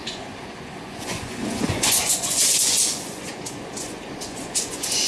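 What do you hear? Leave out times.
A dog playing with a toy on a fleece blanket: scuffling and rustling.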